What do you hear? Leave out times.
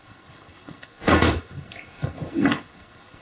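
A few sharp knocks and thuds.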